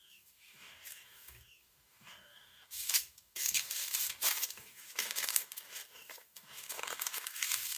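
Parchment paper squares crinkling and rustling as they are handled and shifted on a perforated metal pan, starting about two and a half seconds in and continuing in quick, irregular crackles.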